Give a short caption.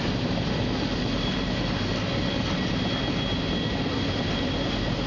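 Freight train rolling at speed, heard from aboard a car: a steady rumble and rattle of steel wheels on rail.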